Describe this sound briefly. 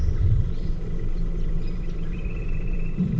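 A boat motor running with a steady low hum and rumble. A few short, high chirps come through above it.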